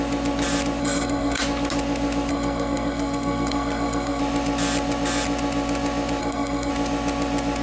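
Steady electrical hum of several tones from bench test equipment, with one sharp click a little under one and a half seconds in and a fainter one just after. The clicks are a push-button switch on a B&K 1805 frequency counter being pressed to put it into period mode.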